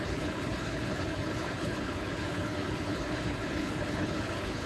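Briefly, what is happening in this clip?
Beef broth boiling hard in a carbon-steel wok over a gas burner: a steady rushing noise with a steady hum underneath.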